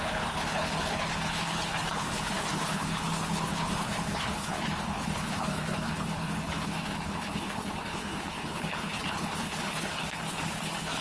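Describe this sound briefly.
Ford Super Duty pickup truck's engine running steadily as it pulls away towing a travel trailer.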